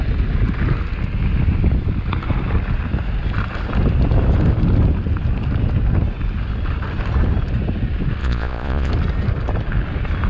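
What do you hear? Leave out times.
Wind buffeting the microphone over the rumble of a Polygon Siskiu T7 full-suspension mountain bike rolling downhill over loose rocky gravel, with scattered clicks and knocks from stones and the bike rattling.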